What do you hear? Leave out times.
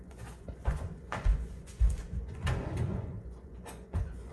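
A metal fork and a glass jar handled on a plastic cutting board: scattered light knocks and a few small clinks.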